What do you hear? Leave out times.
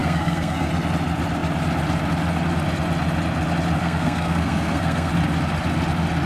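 Maxxi Bimo 110 Plus rice combine harvester running steadily as it cuts and threshes standing rice, a constant loud engine and machinery drone.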